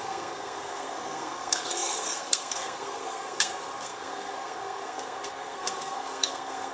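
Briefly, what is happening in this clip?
Water boiling steadily in a stainless steel pot.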